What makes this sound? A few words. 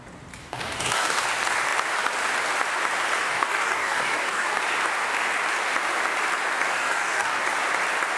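applause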